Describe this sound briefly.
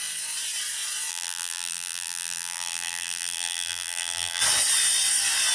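Makita circular saw cutting through plywood roof decking.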